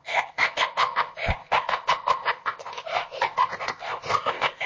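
Children laughing hard: rapid strings of high-pitched giggles, several a second, one after another.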